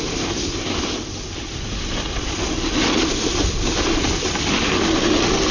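Wind rushing over a GoPro's microphone while riding fast downhill, mixed with the hiss and scrape of board and ski edges on packed snow, getting louder about two and a half seconds in.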